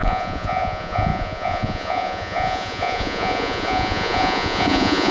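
Japanese railway level-crossing warning bell ringing steadily at about two dings a second, with two sharp clicks under half a second in. About four and a half seconds in, the rumble of an approaching JR E217 series train grows loud as it reaches the crossing.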